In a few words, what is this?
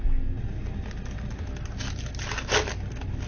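card pack wrapper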